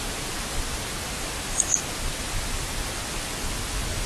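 Computer mouse clicking: a quick pair of clicks about two seconds in and another pair near the end, over near-silent room tone.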